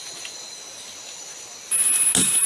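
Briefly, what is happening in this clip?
Jungle insects trilling steadily.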